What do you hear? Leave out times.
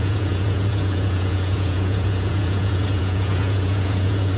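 A steady low mechanical hum that runs unchanged, with a faint background hiss.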